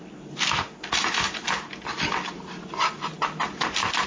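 Wet crab cake mixture being patted and shaped by hand: a quick, irregular run of soft pats and clicks, several a second, starting about a second in.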